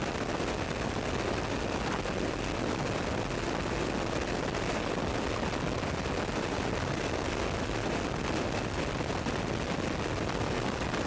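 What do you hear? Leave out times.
Steady in-flight noise from an open rear cargo ramp.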